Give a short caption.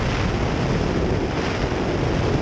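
Loud, steady rush of wind and engine noise through the open door of a small single-engine propeller plane in flight, with wind buffeting the microphone.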